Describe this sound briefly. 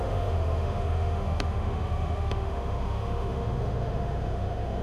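Triumph motorcycle engine running at low speed.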